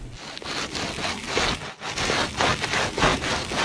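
Scalp brush scrubbing shampoo lather into hair: a run of quick, scratchy strokes that starts suddenly and keeps up without a break.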